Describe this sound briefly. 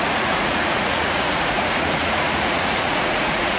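Steady rushing roar of the Marmore Falls, water pouring down the cliff as the falls are opened and the flow released.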